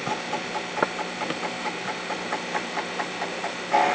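Commodore 1541 floppy drive formatting a disk with a cartridge fast-format: the head stepper clicks faintly and evenly, several times a second, as the head moves track by track. A short buzz comes from the drive near the end.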